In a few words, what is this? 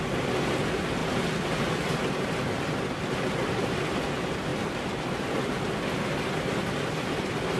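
rain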